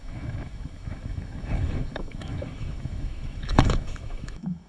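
A hooked snapper being landed beside a jet ski: low, uneven water and handling noise, with one sharp knock a little under four seconds in.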